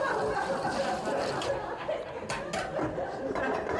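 Laughter and low chatter, with a few sharp metallic clinks about halfway through as a lid is set on a metal soup pot.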